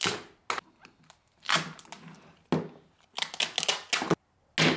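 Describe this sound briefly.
Irregular knocks, cracks and short tearing scrapes as the sides of a tape-lined melamine form are pried off and a cured epoxy-filled oak board is worked loose and lifted out of it.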